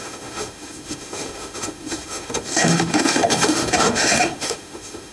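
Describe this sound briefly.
Pin vise being twisted by hand, its small bit drilling pilot holes into a plywood servo tray: scratchy rasping in uneven spells with short pauses.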